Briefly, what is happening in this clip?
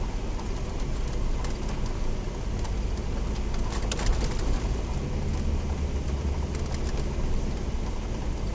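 Pontiac Trans Am KITT replica's engine running on the move, heard inside the cabin, its rumble swelling and easing with the throttle, with a few sharp clicks.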